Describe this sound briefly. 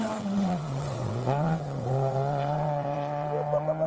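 Rally car engines at full throttle, revving up and dropping back repeatedly through hard gear changes as the cars pass one after another, with tyres squealing as a car slides through a bend.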